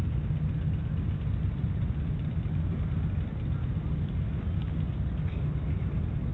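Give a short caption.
Steady, loud low rumble of outdoor background noise at the shore, with no clear events in it.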